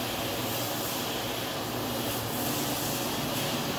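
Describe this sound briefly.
Fessmann BK 2 rack baking oven running: a steady mechanical hum with a rush of air as its rack trolley turns on the rotating platform.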